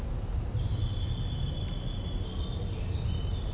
Forest, Biała Wielka, Poland - (339 ORTF) Forest atmosphere
The atmosphere from the forest - afternoon in July.
Recorded with internal mics of Sony PCM D100
powiat częstochowski, województwo śląskie, Polska, July 2018